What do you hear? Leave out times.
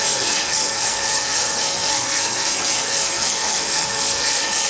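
Aillio Bullet drum coffee roaster running mid-roast: 2 pounds of beans tumbling in the turning drum with the fan going, a steady rustling hiss with a faint even pulse and a low hum. No cracks yet, so the beans are still short of first crack.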